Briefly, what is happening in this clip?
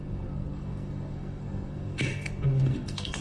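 A few light plastic clicks and crackles as a squeeze bottle of gear oil is pressed and emptied into a scooter's final-drive filler hole, over a steady low hum.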